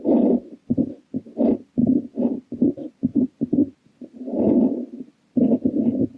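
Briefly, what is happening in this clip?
Brass Kaweco Liliput fountain pen with an extra-fine nib scratching across paper as Korean characters are handwritten.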